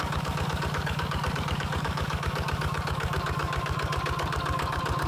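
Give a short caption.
Two-wheel walking tractor's single-cylinder diesel engine running steadily under load, pulling a plough through dry field soil, with a rapid, even beat of firing strokes.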